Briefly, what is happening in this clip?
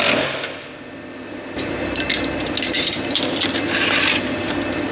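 Tools clinking and knocking on metal while a drive shaft is bolted into a pickup's underside.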